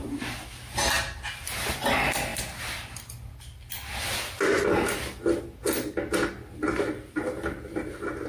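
Hand tools and metal parts being handled at a band saw's lower wheel, with an Allen wrench going into the wheel hub near the end: scattered clinks, knocks and rustling, the loudest knock about halfway through.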